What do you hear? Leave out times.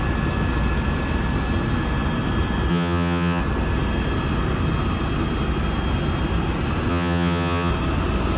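Helicopter running: a steady turbine whine with rotor noise.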